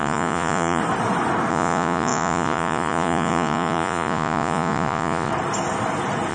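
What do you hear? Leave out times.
Steady outdoor background ambience.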